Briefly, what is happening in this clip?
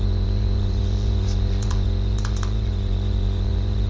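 A few faint, scattered computer keyboard and mouse clicks over a steady low electrical hum.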